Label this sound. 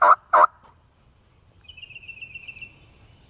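turkey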